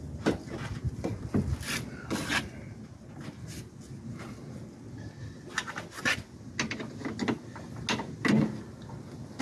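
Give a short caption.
Plastic aftermarket headlight assembly rubbing and knocking against its mounting slots as it is worked into place by hand: a string of scattered clicks and scrapes.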